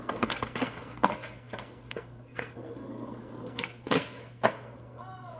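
Skateboard wheels rolling over rough pavement with rattling clicks, then two loud sharp clacks about half a second apart a little after three and a half seconds in, as the board hits the concrete ledge and the ground. A brief high rising-and-falling squeal follows.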